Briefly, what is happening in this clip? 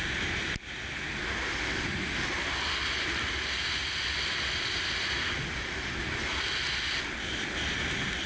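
Loud rush of wind over a helmet camera's microphone after the exit from a cliff in a BASE jump. A few sharp clicks mark the jump.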